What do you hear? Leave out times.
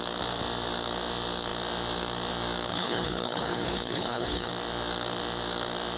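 Steady electrical mains hum with a layer of hiss, unchanging throughout: the noise floor of an old videotape transfer with no live sound on it.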